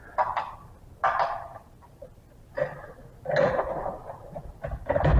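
Handling noise from a bolt-action rifle on a shooting bench: a few separate clicks and knocks about a second apart, the loudest a dull knock near the end.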